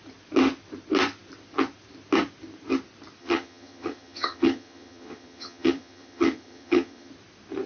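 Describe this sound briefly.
A person chewing something hard and brittle close to the microphone.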